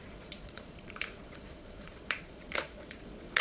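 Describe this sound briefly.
Plastic wrapping crinkling under the hands while plasticine is handled.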